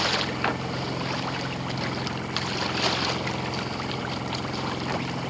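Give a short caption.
A boat underway at sea: a steady low hum with water washing past the hull and wind on the microphone.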